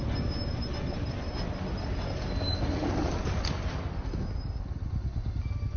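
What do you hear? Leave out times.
Motorcycle engine running while the bike rides through a shallow stream, with water splashing around the wheels.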